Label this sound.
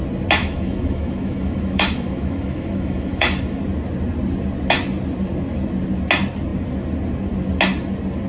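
metronome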